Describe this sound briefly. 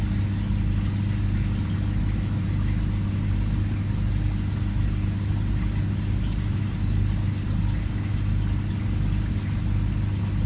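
Aquarium pump or filter running with a steady low hum, with faint water movement over it.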